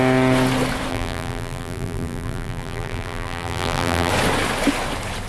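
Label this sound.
ship horn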